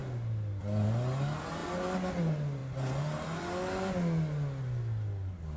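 A first-generation Toyota pickup's engine revving up and down in repeated swells under load as the truck tries to climb a wet rock ledge. The front open differential is losing traction and holding the truck back.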